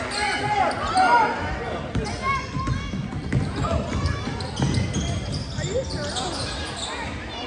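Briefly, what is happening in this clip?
A basketball dribbled on a hardwood gym floor during play, with the voices of players, coaches and spectators calling out over it in the gym.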